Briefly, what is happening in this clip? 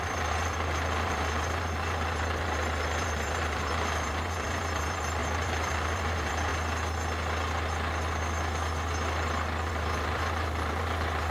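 Truck-mounted borewell drilling rig running steadily, its engine making a loud, unbroken drone along with the rush of water and slurry blowing out of the bore hole around the drill pipe.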